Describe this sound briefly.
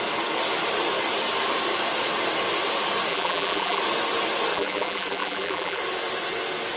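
Kyone handheld hair dryer running continuously while blow-drying hair.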